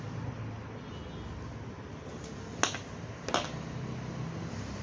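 Two sharp clicks, under a second apart, from tailoring tools (tape measure, ruler, chalk) handled on a cutting table, over a steady low hum.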